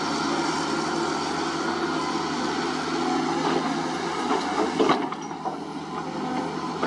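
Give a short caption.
Sunward SWE210 crawler excavator's diesel engine and hydraulics working under load as it digs and moves.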